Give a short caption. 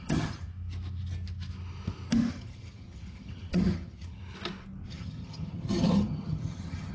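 Plastic lid being pressed down onto a pail of drained oil.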